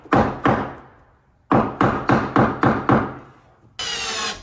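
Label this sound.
cordless drill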